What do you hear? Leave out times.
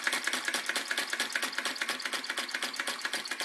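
Retrol VE-01 crossbeam vacuum engine (flame licker) running fast, its valve gear and linkage giving a rapid, even clatter of ticks.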